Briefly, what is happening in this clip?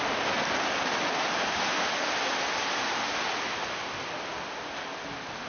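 Sea surf washing onto a beach.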